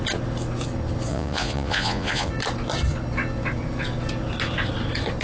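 A deck of oracle cards being shuffled by hand: irregular soft flicks and snaps of the cards against each other, a little busier about one and a half to two and a half seconds in.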